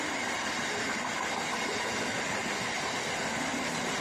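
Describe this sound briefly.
Freight train of box wagons and containers approaching and passing at speed close by: a steady rumble and rattle of wagons with wheel clatter on the rails.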